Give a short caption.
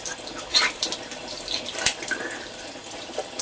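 Bathroom sink tap running onto hands being washed, with the water splashing and slapping off the rubbing hands.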